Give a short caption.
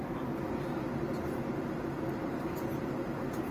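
Steady cabin drone of a Boeing 737-800 airliner in cruise, heard inside the cabin: its CFM56-7B engines and the air rushing past the fuselage, even and unchanging.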